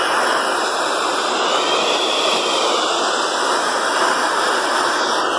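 Untuned FM radio static from a clock radio's built-in speaker: a steady hiss, with the radio set to 87.5 MHz and no station coming in.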